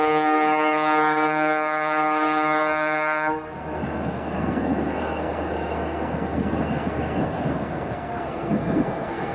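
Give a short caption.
Diesel locomotive horn on a snow plow train.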